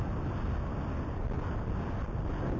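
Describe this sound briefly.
Loud wind buffeting the action camera's microphone as the horse is ridden along, a steady roar that covers most other sound.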